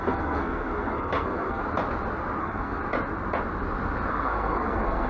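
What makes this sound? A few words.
knocks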